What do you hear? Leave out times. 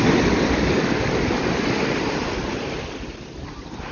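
Small waves breaking and washing up a sand beach.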